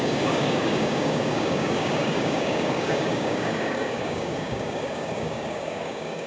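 Freight train of empty flat wagons hauled by a Class 66 diesel locomotive rolling past at low speed, with a steady rumble and clatter of wagon wheels on the rails that fades over the last few seconds as the tail of the train draws away.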